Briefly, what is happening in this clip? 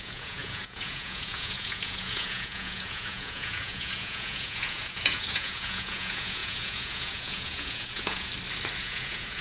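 Marinated Indian mackerel (bangda) shallow-frying in oil with a steady sizzle, only lightly fried to cook off the raw masala. A spatula scrapes or taps the pan a few times as the fish are turned.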